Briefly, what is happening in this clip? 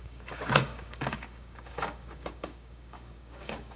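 Scattered light knocks and clicks, about a dozen at irregular intervals, over a steady low hum.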